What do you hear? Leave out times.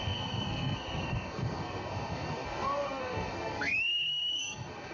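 Brown floodwater rushing in a swollen river torrent, a steady wash of noise.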